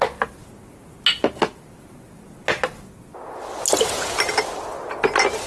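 Ceramic dishes and sake flasks clinking sharply a few times as they are gathered up. About three seconds in, a steady wash of water comes in, with splashes and knocks as ceramic sake flasks are set down into a wooden tub of water.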